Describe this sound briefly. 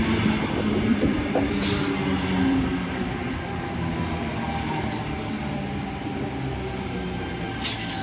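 Sydney Trains Tangara electric suburban train pulling in alongside the platform.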